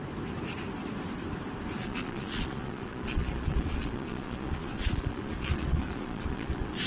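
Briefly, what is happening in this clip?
Parker Beta fountain pen's fine nib scratching faintly across paper as a line of cursive is written, in short strokes with small pauses and light ticks as the nib lifts and lands.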